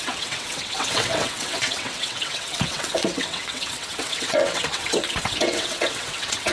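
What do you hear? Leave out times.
Dry straw rustling and crackling as it is heaped onto hot embers to make smoke, with scattered clicks and knocks over a steady hiss.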